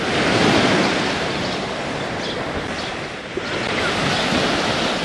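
Small sea waves breaking and washing up on a sandy shore: a steady surf that fades in at the start and swells twice.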